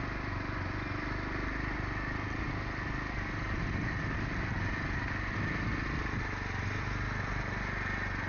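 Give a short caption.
Motorcycle engine running steadily under load on a hill climb, with a steady high tone above it.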